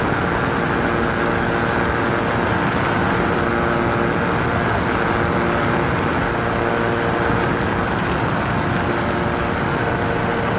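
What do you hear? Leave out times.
Six Chuter Paragon powered parachute's engine and pusher propeller running steadily in level flight, heard from the pilot's seat.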